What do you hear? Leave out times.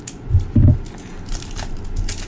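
Wrapping on a deck of cards crinkling and tearing as it is pulled open by hand.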